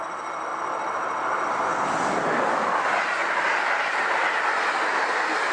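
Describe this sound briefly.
Electric-hauled passenger train passing close at speed.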